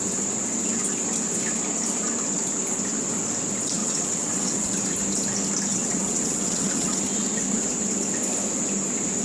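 Steady outdoor background with no bird calling: a continuous high-pitched drone over a soft hiss like trickling water, with a few faint ticks about three and a half and five and a half seconds in.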